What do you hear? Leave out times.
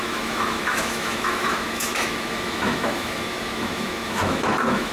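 Small plastic clicks and knocks as a filament spool is handled and fitted onto the holder at the back of a MakerBot Replicator 2 3D printer.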